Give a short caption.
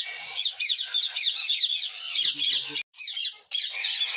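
Many small birds chirping and twittering in a dense run of quick, high, falling chirps, with no low sounds underneath.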